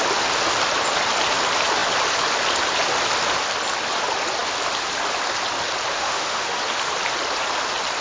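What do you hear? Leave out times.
Flowing stream water rushing steadily over shallows.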